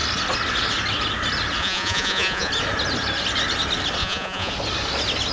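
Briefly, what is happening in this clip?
Outdoor bird chorus: American crows cawing in the background, with high twittering from pine siskins and American goldfinches.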